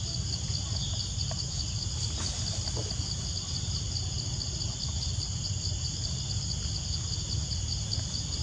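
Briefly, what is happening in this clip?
Steady, high-pitched chorus of forest insects with a fine, rapid pulsing, over a low rumble.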